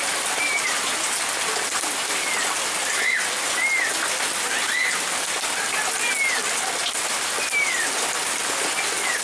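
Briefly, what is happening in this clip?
Steady rain falling.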